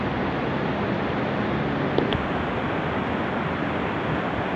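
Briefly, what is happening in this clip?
Steady rushing of a river's rapids over a rocky bed.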